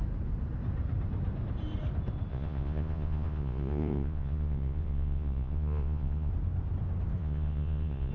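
Auto-rickshaw ride through traffic: a steady engine and road rumble, with vehicle horns honking briefly about one and a half seconds in, once more around the middle, and for longer near the end.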